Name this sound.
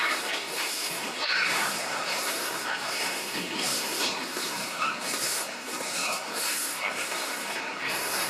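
breathing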